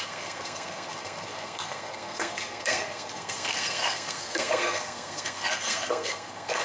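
Metal spatula stirring and scraping through a spice masala with freshly added yogurt in a metal kadai, over a faint sizzle, with a sharp clink about two and a half seconds in. The yogurt is being stirred in continuously so that it doesn't split.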